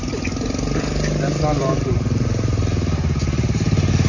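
Small motorcycle engine running, a fast even pulse that grows steadily louder.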